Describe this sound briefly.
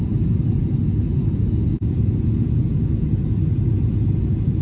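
Steady low roar inside a jet airliner's cabin on final approach: engine and air noise heard from a window seat over the wing, even throughout.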